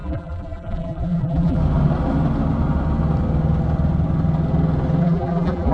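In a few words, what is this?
engine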